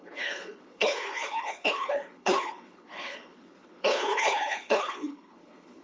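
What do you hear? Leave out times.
A woman living with cystic fibrosis in a coughing fit, coughing again and again into her elbow.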